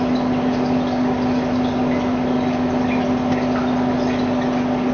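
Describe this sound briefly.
Aquarium water sounds: the airstone's stream of bubbles breaking at the surface in small scattered drips and pops, over a steady low hum from the tank's pump.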